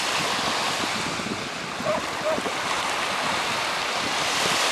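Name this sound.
sea waves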